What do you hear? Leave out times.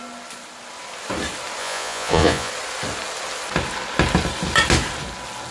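A spoon stirring shredded cabbage, carrots and pak choy in a metal pot, with irregular scrapes and knocks against the pot's side over a light sizzle.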